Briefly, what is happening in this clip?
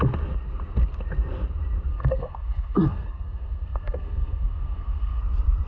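Underwater sound picked up through a camera housing.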